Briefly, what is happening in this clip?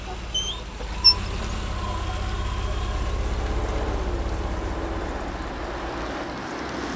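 A short chime-like tone.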